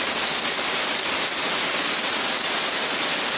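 Rain falling steadily: a faint, even hiss with fine scattered drop ticks.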